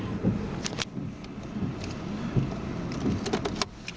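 VW Polo 1.2 TDI three-cylinder diesel engine idling, heard from inside the cabin as a steady low rumble. A few short clicks and knocks come about a second in and again near the end.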